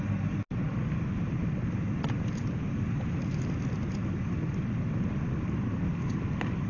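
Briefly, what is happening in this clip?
A steady low rumble.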